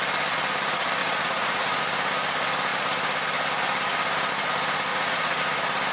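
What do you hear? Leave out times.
Craftsman riding mower's 18.5 hp Briggs & Stratton OHV engine cold-started: a brief crank.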